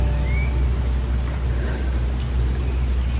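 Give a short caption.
Woodland insect chorus trilling steadily and high.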